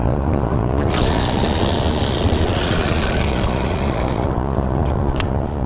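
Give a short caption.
A boat motor running steadily with a low hum, under wind and water noise.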